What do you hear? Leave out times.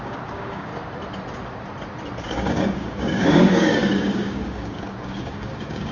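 Classic car engines running as cars leave a show.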